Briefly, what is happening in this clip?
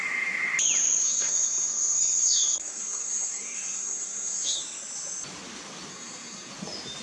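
Forest insects droning steadily, the drone jumping abruptly to a different pitch a few times.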